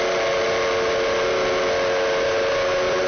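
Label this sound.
steam whistle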